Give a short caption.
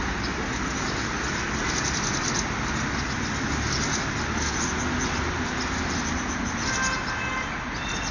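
Outdoor ambience: insects chirping in short, high-pitched bursts over a low hum of distant traffic.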